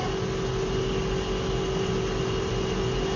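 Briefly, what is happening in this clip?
A steady background hum with a constant low tone. Under it, hot water is poured in a thin stream from a gooseneck kettle onto ground coffee in a V60 paper filter: the first pour that blooms the coffee.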